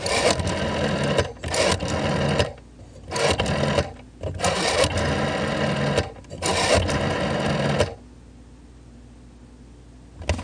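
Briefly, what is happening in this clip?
Rotary telephone dial being turned and let go digit after digit.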